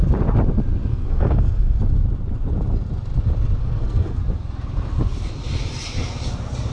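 Motorcycle running along at riding speed, its low engine rumble mixed with wind buffeting the microphone. A brighter hiss comes in about five and a half seconds in.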